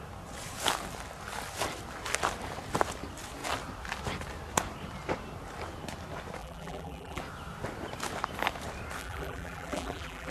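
Footsteps of someone walking through rough grass and weeds, crunching and rustling at an uneven pace.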